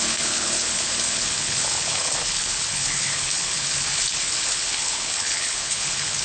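Fish slices frying in oil in a pan, sizzling steadily with many small crackles and pops.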